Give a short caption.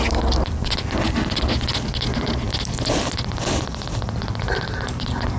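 Newborn kitten purring close up.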